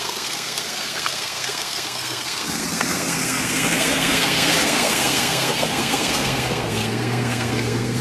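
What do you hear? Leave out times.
Pickup truck engine running under load as it climbs a gravel driveway, with tyre noise.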